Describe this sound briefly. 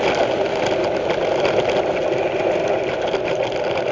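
Mountain bike being ridden: a steady mechanical buzz from the rolling bike.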